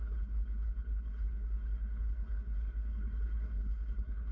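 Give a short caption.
Open side-by-side UTV driving at a steady pace: engine drone under heavy wind rumble on the microphone.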